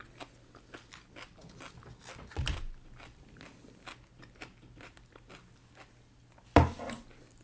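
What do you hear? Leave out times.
Close-miked eating: a person chewing and crunching fried chicken, a run of many small crunches with a few louder bites.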